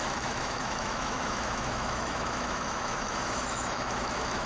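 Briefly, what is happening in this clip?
Diesel city buses, among them a Mercedes-Benz O405, running at a bus interchange.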